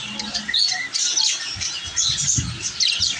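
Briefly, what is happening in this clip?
Several budgerigars chirping and warbling together, a dense unbroken run of quick high chirps: the busy chatter of happy budgies.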